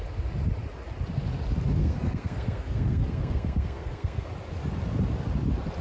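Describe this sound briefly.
Wind buffeting the microphone in irregular gusts, over a faint steady wash of the sea on a pebble shore.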